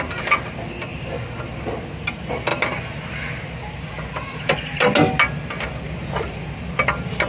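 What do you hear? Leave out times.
Scattered metallic clicks and clinks of hand tools while a replacement oxygen sensor is fitted and tightened into the exhaust from below.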